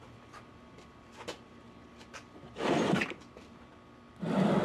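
Handling noise of wooden sand-casting flasks and a sand core on a wooden workbench: a few light taps, then two short scraping or sliding noises, the second running into the end.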